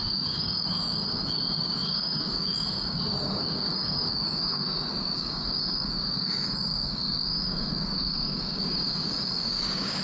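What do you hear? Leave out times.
Steady high-pitched chorus of crickets trilling without a break, with a faint low rumble underneath.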